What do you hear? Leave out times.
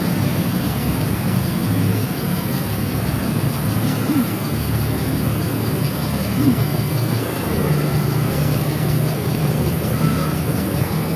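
Forest insects: a steady high-pitched drone.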